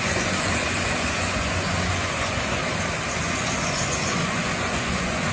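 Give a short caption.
Motorized HO-scale model railway turntable running, its small motor giving a steady whirring drone as the bridge turns.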